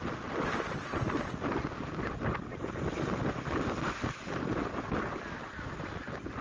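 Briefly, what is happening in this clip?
Wind gusting across the microphone with a low rumble, over the rush of waves breaking on the shore.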